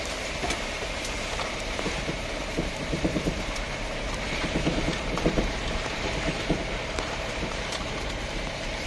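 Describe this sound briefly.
Vehicle driving slowly over a rutted dirt track, heard from inside: a steady engine and road rumble with irregular rattles and knocks as it jolts over the bumps.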